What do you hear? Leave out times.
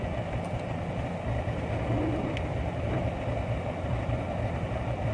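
Steady low mechanical rumble of a running motor, with two faint clicks.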